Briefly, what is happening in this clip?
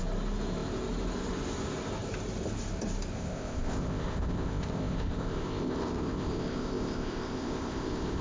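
Mitsubishi Fuso heavy truck's diesel engine and tyre noise heard from inside the cab while driving along at a steady pace.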